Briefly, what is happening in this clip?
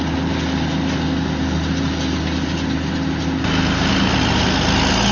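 New Holland TM 175 tractor's six-cylinder diesel engine running steadily under load while pulling a reversible plough through the field.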